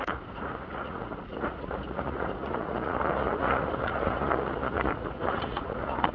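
Wind and small choppy waves lapping against the boat's hull, a steady rushing wash, with a few faint clicks and knocks from gear being handled on the deck in the second half.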